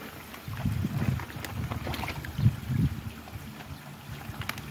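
Low gusts of wind rumbling on the microphone, with light water sloshing and plastic rustling as a koi is tipped out of a plastic bag into a pond. The rumbling is strongest from about a half to three seconds in.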